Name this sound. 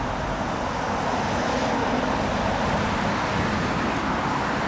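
motorcycle engine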